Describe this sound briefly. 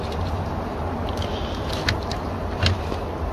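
Loose wires of a retrofit power-tailgate harness being handled. There are light rustles and about half a dozen short, sharp clicks, scattered irregularly over a steady low hum.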